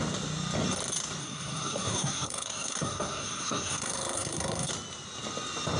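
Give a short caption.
A handheld electric demolition hammer (jackhammer) chiselling into a concrete wall.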